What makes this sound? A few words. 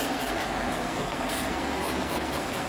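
pencil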